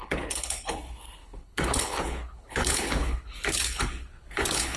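Threaded compression hose-end fitting being turned tight onto a fuel hose while held in a vise: five short clicking strokes about a second apart.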